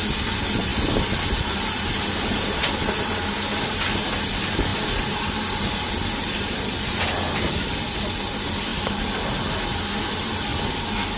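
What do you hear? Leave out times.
Steam locomotive running along the line, heard from its footplate: a steady rumble of wheels on the rails with a constant high hiss and scattered light clicks.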